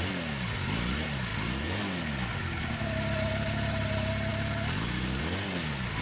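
Motorcycle engine being revved with the throttle: a few quick blips up and back down, a couple of seconds at a steady idle with a thin high whine over it, then two more blips near the end.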